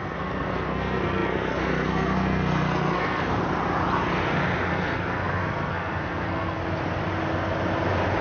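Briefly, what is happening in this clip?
Road traffic.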